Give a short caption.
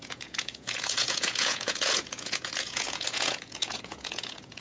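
Trading cards rustling and sliding against one another as a stack is flipped through by hand, in quick crisp flurries.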